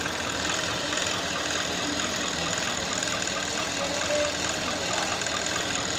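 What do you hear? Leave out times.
Industrial overlock (picot) sewing machine running steadily at speed, its motor and needle mechanism giving a continuous whir as it stitches a picot edge along the fabric hem.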